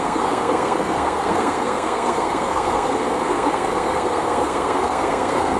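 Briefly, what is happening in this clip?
Shallow river running over rocks, a steady rush of water.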